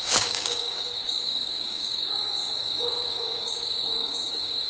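Steady high-pitched insect trill, typical of crickets, with a second, higher trill starting and stopping above it. A single short crunch of dry leaves underfoot about half a second in.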